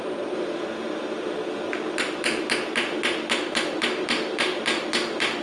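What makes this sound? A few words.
hammer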